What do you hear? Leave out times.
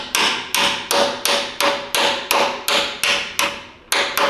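A cordless drill bores a hole through metal tubing.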